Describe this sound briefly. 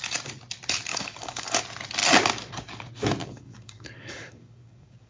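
Foil wrapper of a trading-card pack crinkling and tearing as it is ripped open by hand.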